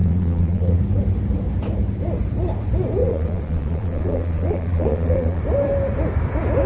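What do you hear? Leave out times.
Barred owls hooting at night.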